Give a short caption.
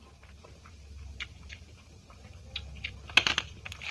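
Close-miked eating sounds: chewing, and fingers mixing rice and dal on a plate.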